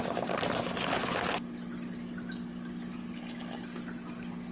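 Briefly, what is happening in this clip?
Fresh romaine lettuce being handled: leaves rustling and being picked.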